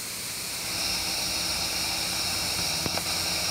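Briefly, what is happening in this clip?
Suncoo Cut 50 plasma cutter with a PT31 torch cutting 1/4 inch steel flat stock.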